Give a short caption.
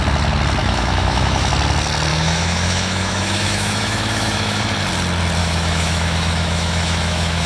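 A heavy tractor engine running steadily.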